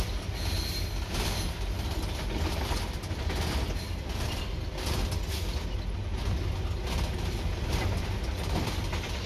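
Cab noise of a moving GE diesel-electric locomotive: a steady, loud low rumble from the engine and running gear, with creaks and rattles of the cab fittings. A brief high squeak cuts through near the end.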